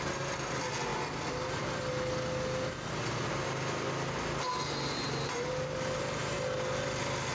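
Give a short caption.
Engine-driven compressed earth block machines running.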